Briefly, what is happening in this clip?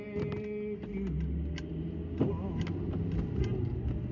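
Inside a car driving on a wet street: the engine's steady hum and road noise.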